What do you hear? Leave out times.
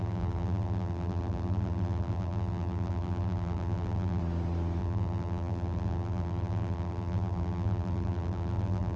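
Cessna 172's piston engine and propeller droning steadily in flight: a strong low hum with an even hiss over it.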